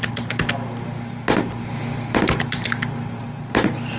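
Computer keyboard keys tapped in short bursts of a few strokes each, with single clicks between the bursts.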